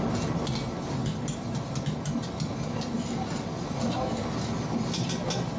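Busy restaurant kitchen: metal utensils clink and scrape over a steady low hum, with voices in the background.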